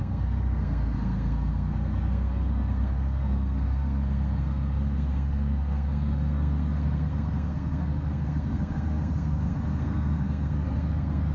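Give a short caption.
Scania 113 truck's six-cylinder diesel engine running under way, heard from inside the cab.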